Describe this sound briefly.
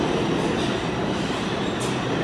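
Kawasaki R142A subway car running out of a station and picking up speed, heard from inside the car.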